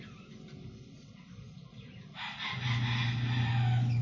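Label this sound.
bird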